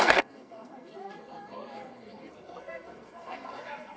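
Spectators applauding and cheering loudly for the first half second, then a sudden cut to a much quieter murmur of spectators' voices chatting at the pitch side.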